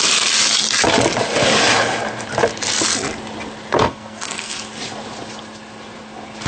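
Trading card packaging crinkling and crackling as it is handled and opened, with a few sharp clicks, the loudest about three and a half seconds in; it dies down to faint handling noise in the second half.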